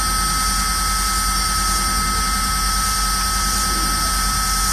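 Steady rumbling noise drone with a constant high-pitched tone running through it, unchanging in level and with no beat.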